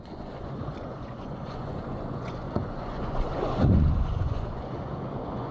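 Breaking surf and rushing water around a kayak, with wind on the microphone. The noise builds steadily, and a louder, deep rush comes about three and a half seconds in.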